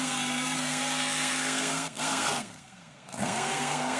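Mega truck engine revving hard and held at high revs, then letting off about two-thirds of the way through before the revs climb back up and hold high again as the truck runs the course.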